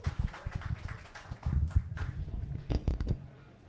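Handling noise from a handheld microphone being lifted off its stand and carried: a run of irregular dull thumps and rustles.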